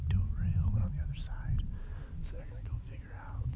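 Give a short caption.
Wind buffeting the microphone in uneven low gusts, under a man speaking quietly, close to a whisper.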